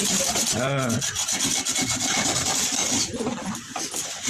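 Steady rubbing and scraping, with a short pitched vocal sound about a second in.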